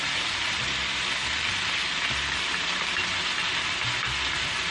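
Tofu and vegetable stir-fry sizzling steadily in a hot skillet as teriyaki sauce is poured in, with a few faint clicks.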